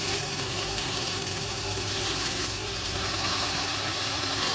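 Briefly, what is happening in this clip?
Grinder motor spinning a printer stepper motor that is being used as a generator, running with a steady hum and whine.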